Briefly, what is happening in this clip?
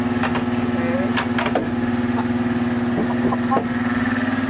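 A steady machine hum runs throughout, with scattered metal clanks and knocks as clamps and steel plates are handled.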